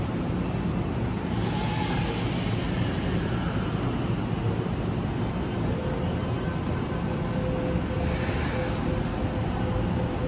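A Kintetsu limited-express electric train pulling out of the station: a steady low rumble and hum, with two short hisses, one about two seconds in and one near nine seconds, and a steady whine that starts about six seconds in.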